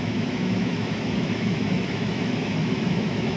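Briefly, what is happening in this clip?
Steady low background hum, even throughout, with no distinct knocks or clicks.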